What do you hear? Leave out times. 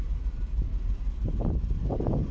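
Wind buffeting the microphone, a steady low rumble throughout.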